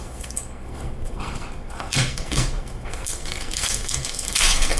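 Clear plastic crinkling and rustling as trading cards are handled, in a run of short rustles, the loudest about two seconds in and near the end.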